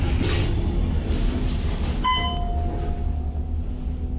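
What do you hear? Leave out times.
Elevator door sliding shut over a low rumble of the moving car.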